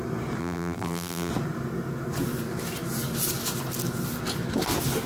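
Large glossy art prints being handled: soft paper rustling and sliding over a steady low hum, with a brief louder noise near the end.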